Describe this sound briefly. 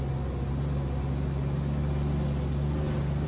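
WW2 DUKW amphibious truck's GMC straight-six petrol engine running steadily, with a deep, even hum.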